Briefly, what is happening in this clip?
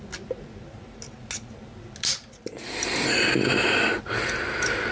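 Handling noise from a split-open BMW key fob: scattered sharp clicks and rattles of small hard plastic and metal parts, with a few short scraping rustles.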